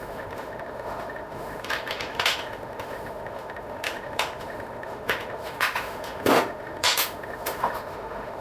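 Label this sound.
plastic packaging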